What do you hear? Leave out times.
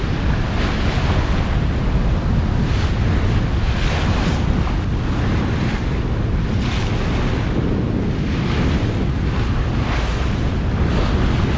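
Wind buffeting the microphone over the rush and splash of water along the hull of a Westsail 32 sailing close-hauled under full sail.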